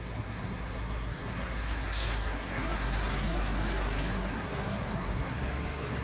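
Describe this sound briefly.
Street traffic with a heavy truck running close by.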